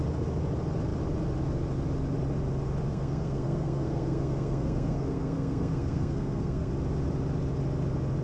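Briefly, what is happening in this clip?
Helicopter in flight: its engine and rotor make a steady, unbroken drone with a low hum.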